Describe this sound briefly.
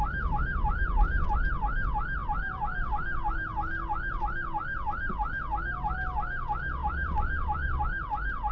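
Fire engine's siren on an emergency run, heard from inside the cab.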